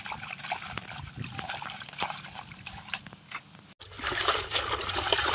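Water trickling and splashing as leafy stems are rinsed by hand to clear off the soil, with small splashes throughout; it gets louder about three and a half seconds in.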